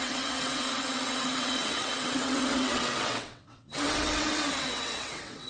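A handheld power tool's motor running in two bursts, a long one of about three and a half seconds and, after a short pause, a shorter one, each with a steady whine over a loud hiss; a sharp click follows near the end.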